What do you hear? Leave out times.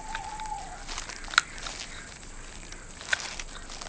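Night ambience of a steady high insect chorus, with the crackle and rustle of dry leaf litter as a European hedgehog snuffles through it foraging.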